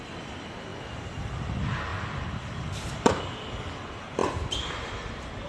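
A tennis racket striking the ball on a serve, one sharp pop about halfway through. A fainter hit follows about a second later as the ball is returned.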